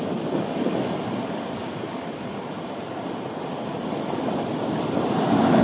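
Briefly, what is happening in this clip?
Sea waves breaking on a beach, the surf swelling loud and fading away several times, with wind.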